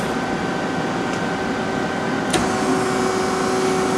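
Femco HL-25 CNC lathe's 12-station turret indexing: a click, a steady whine for about a second and a half as it turns, then a sharp clunk near the end as it locks, over the machine's steady hum with a high tone.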